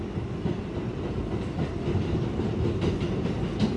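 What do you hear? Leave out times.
Inside a New York City 7 train R188 subway car running between stations.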